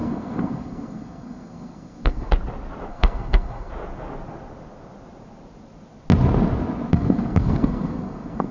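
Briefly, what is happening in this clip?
Aerial firework shells bursting in a display: about ten sharp bangs in four clusters, each rolling away in a long rumbling echo.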